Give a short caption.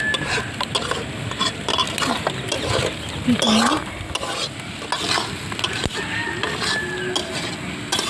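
Metal spatula stirring and scraping boiled eggs frying in oil and masala in a wok, with a steady sizzle and frequent sharp clicks of the spatula against the pan.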